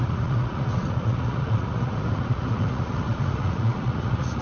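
Boat engine running steadily at low trolling speed, a constant low hum with a wash of wind and water noise.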